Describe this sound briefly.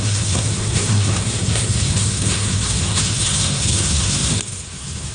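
Wild mushrooms sizzling as they fry, a steady hiss with small crackles.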